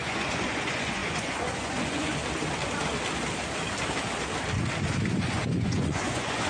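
Heavy rain falling, a steady even hiss. Two brief low rumbles come about four and a half and five and a half seconds in.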